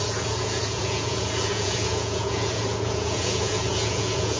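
Pressurized water spraying from a bathing-system nozzle on a concentrated center stream, rinsing shampoo out of a dog's short coat: a steady hiss over a constant low hum.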